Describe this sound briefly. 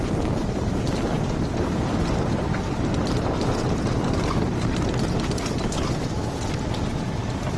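Golf cart running at speed, with wind buffeting the microphone over a steady low rumble.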